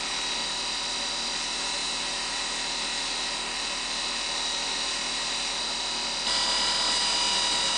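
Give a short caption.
Belt grinder with an electric motor running, its abrasive belt grinding a steel hammer head: a steady motor whine over a grinding hiss.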